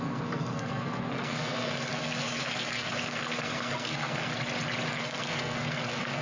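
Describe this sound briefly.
Battered chicken pieces sizzling and crackling in a deep fryer's hot oil.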